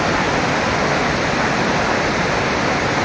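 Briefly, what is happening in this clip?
Flash-flood torrent of muddy water rushing and churning through railings and over the ground, a loud, steady rush that does not let up.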